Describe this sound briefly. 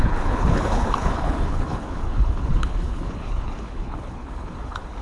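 Wind buffeting the camera's microphone.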